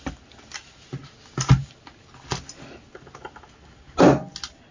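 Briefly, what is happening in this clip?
Hands handling a stack of plastic A7 pockets and a binder wallet: scattered clicks, taps and rustles.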